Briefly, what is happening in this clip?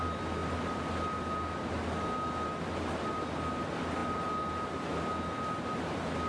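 Loud, steady roar of machinery in a power-plant hall.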